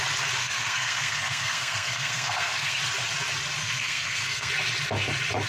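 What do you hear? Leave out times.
Hot wok of chicken feet sizzling as water is poured in; the hiss dies away gradually as the liquid cools the pan.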